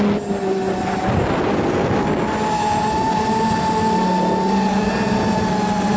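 A radio-controlled model aircraft's motor and propeller running at a steady pitch, heard from its onboard camera, with wind noise rushing over the microphone.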